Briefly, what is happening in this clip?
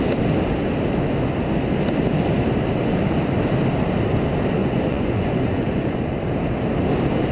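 Steady, loud rush of wind over the microphone of a camera mounted on a hang glider's wing in flight.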